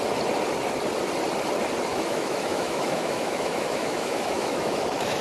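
Shallow river rapids rushing over rocks: a steady, even rush of white water.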